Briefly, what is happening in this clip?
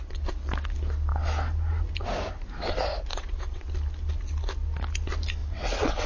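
Close-miked eating of soft tofu off a wooden spoon.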